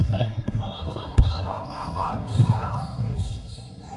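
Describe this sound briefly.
Basketball dribbled on a hardwood gym floor during live play: a run of dull thuds, with sneakers squeaking and players calling out.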